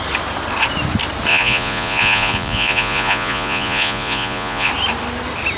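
Scattered small clicks and rustling from hands twisting the thin wires of an electric firework igniter together close to the microphone, over a steady low outdoor rumble.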